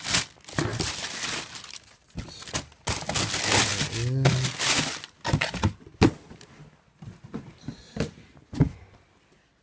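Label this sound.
tissue paper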